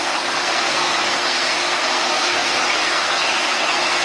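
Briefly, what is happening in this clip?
Shallow stream running steadily, an even rush of flowing water.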